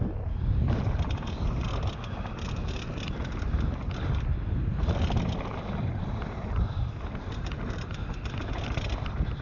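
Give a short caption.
Downhill mountain bike (Nicolai Nucleon 16) riding a rough track: tyres rumbling over dirt and rocks, with frequent sharp clicks and knocks. The rider puts the popping noises down to a faulty damper cartridge in the RockShox Zeb fork.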